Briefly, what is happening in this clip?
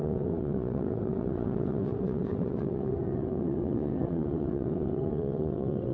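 Motorcycle engine heard from the rider's own seat, running at low steady revs in slow traffic.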